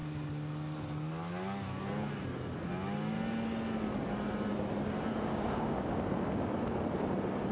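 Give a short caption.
Snowmobile engine running under way.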